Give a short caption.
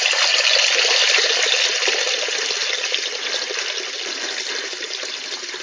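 Bathroom sink tap running, water gushing into the basin. It starts suddenly and gets gradually quieter.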